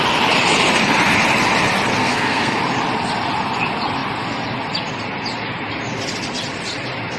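Steady rushing outdoor noise, loudest at the start and slowly fading, with a few faint bird chirps in the second half.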